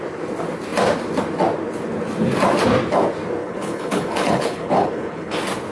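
Kitchen knife slicing a half cabbage into fine shreds on a wooden chopping board: irregular knocks of the blade striking the board, the loudest about a second in.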